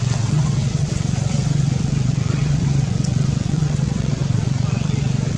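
Steady low hum of an engine running, which grows louder at the start.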